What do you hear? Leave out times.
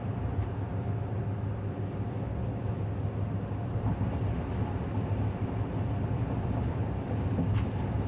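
Inside a car cruising on the freeway: a steady low rumble of road and engine noise.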